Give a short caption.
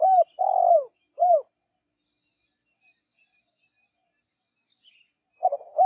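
Spotted dove singing.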